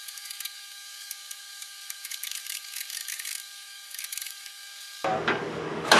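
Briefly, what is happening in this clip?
Rapid clicking and clatter of hand tools on rear suspension parts during a coilover swap, thin and high-pitched over a faint steady tone.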